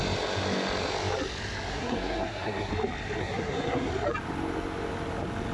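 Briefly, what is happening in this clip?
Motorcycle engine running while riding along.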